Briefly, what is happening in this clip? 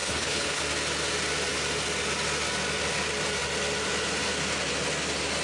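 Ursus C-360 tractor's four-cylinder diesel engine running steadily while it pulls a manure spreader, whose rear beaters are throwing out manure.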